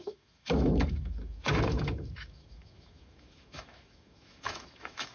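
Two heavy thuds about a second apart, each dying away over about a second, among light clicking and scraping.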